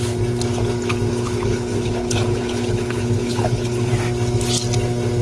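Motor of an electric potter's wheel humming steadily while wet clay is shaped on it, with a few short wet swishes of slip-covered hands on the spinning clay.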